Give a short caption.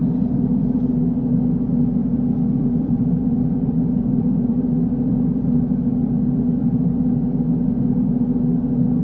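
Steady low mechanical hum, one unchanging tone with overtones, with a few faint clicks.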